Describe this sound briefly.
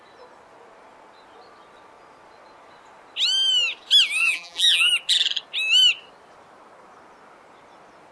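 Great kiskadee calling.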